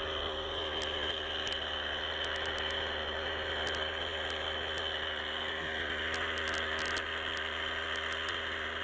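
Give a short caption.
Nitro engine of an Avant Aurora 90 RC helicopter idling on the ground with its rotor turning.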